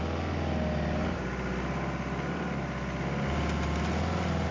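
Toyota pickup truck's engine running steadily, its note shifting a few times as the truck noses up against a wooden fence post.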